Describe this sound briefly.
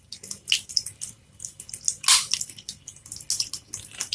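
Water dripping in small, irregular drops.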